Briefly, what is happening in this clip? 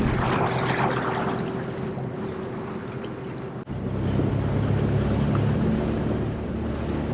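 Sea-Doo personal watercraft engine running steadily at low speed.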